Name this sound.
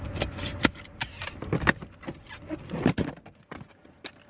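suitcase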